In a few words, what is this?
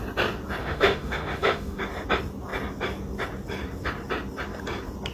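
dog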